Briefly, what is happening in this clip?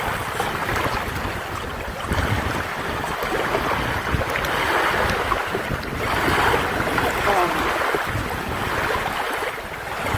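Small waves lapping on a sandy shore, with wind gusting on the microphone in a low rumble that swells and fades.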